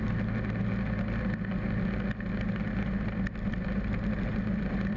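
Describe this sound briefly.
John Deere D140 lawn tractor engine running steadily under load while its front-mounted snow blower throws snow, a loud, unbroken mechanical drone with a strong low hum.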